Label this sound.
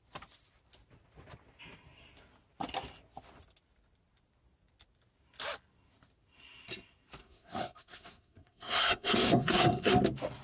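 power driver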